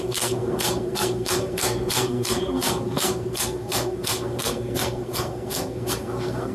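Hairbrush bristles dragged through long hair in quick strokes, about three swishes a second, starting about half a second in and stopping shortly before the end.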